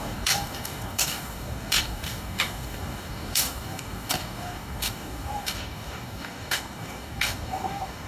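Hoe blade striking and scraping into soil in a steady rhythm: about eleven sharp chops, a little faster than one a second.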